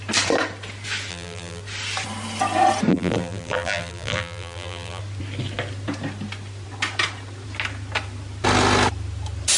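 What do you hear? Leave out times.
Espresso being made by hand: scattered clicks and knocks of the metal portafilter and tamper on the counter.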